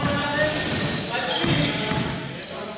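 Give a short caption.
Basketball bouncing on a hardwood gym floor during a pickup game, with short high squeaks of sneakers on the floor and players' voices, all echoing in a large hall.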